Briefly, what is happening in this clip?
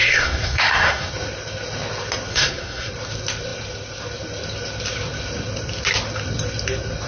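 Hen's eggs being cracked open with a metal fork over a glass bowl: a string of sharp, irregular taps and clinks.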